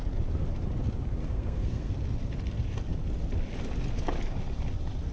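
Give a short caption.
Wind buffeting a GoPro Hero 5's microphone with a heavy low rumble, over a mountain bike rolling down a dirt singletrack: tyre noise on dirt with scattered knocks and rattles as the bike goes over bumps.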